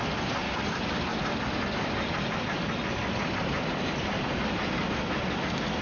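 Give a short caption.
A train of passenger coaches rolling past at close range.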